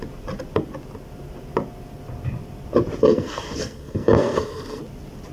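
Hand embroidery in a hoop: a needle and sewing thread worked through taut fabric in back stitch, with light clicks and a soft hiss of thread drawn through the cloth around two and a half to three and a half seconds in. A sharp knock about four seconds in is the loudest sound.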